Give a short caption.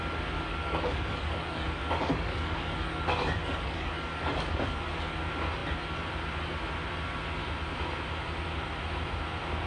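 JNR 115-series electric train running along the line, heard from inside the car: a steady low rumble and hum.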